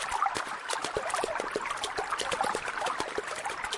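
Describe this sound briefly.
Running water trickling and splashing, like a small stream over rocks, with many small irregular drips and plops.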